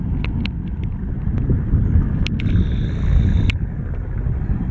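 Steady low rumble of helicopters running, mixed with wind on the microphone. There are a few sharp clicks about half a second in, and a short high-pitched tone with overtones lasting about a second a little past the middle.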